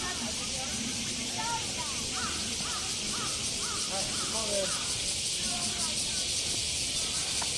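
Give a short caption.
Summer cicada chorus, a steady high-pitched buzz with a fine pulsing texture, with short calls and people's voices coming and going underneath.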